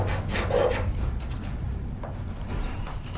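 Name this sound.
pencil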